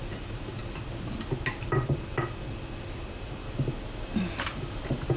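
Scattered light taps and knocks of hands and a wooden rolling pin working rolled-out pizza dough on a countertop, a few about two seconds in and a few more near the end.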